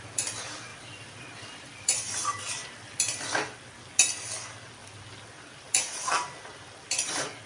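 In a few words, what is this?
spatula stirring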